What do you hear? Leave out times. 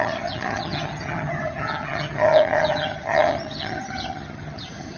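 Birds calling in the open.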